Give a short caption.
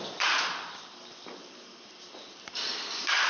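Wooden baseball bat hitting pitched balls in an indoor batting cage.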